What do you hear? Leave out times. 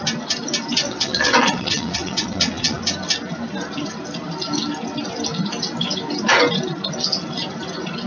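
Kitchen handling noises: scattered clinks and knocks of utensils and cookware.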